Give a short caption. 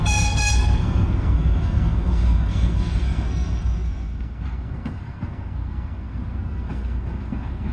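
An LDZ 2M62U double-section diesel locomotive, with two-stroke diesel engines, passes close by hauling freight wagons.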